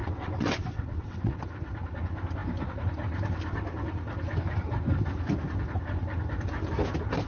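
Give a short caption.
Handling sounds of fish being taken from a styrofoam fish box.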